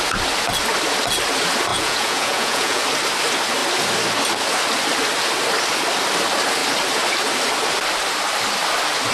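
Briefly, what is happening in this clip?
Running water, a steady rush.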